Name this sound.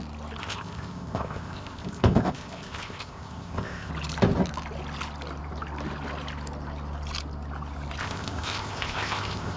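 kayak paddle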